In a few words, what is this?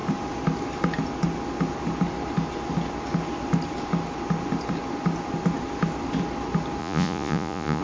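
dripping water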